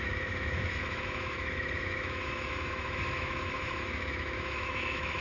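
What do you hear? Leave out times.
Go-kart engine running at speed under constant rushing wind and road noise.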